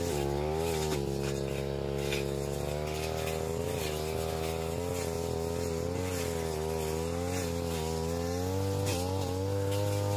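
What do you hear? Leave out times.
Backpack brush cutter's two-stroke engine running at high revs. Its pitch repeatedly dips and recovers as the blade cuts through dense grass and ferns, with crackle from the cut growth.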